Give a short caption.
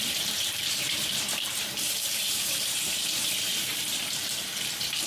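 Kitchen tap running steadily, its water splashing over a Commodore 16 keyboard being rinsed and into a steel sink, with a couple of brief knocks as the keyboard is handled.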